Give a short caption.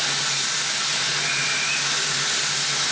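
SE&CR H class 0-4-4 tank steam locomotive hissing loudly and steadily as steam escapes from it while it moves slowly along the platform.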